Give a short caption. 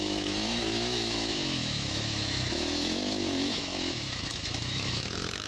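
2011 KTM 450SX single-cylinder four-stroke motocross engine being ridden hard over a dirt track. It revs up and drops back again and again, heard close from a camera mounted on board.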